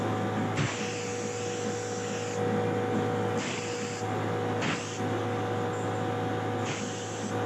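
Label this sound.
spray gun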